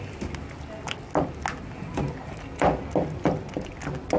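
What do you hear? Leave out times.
Wooden spoon stirring soaked bread pieces through a thick milk pudding mixture in a metal pan.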